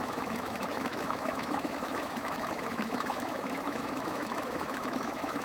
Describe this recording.
In the farmland, Sound water, Very hot weather, Zoom H2n MS+XY